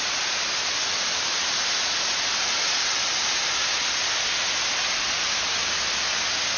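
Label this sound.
rain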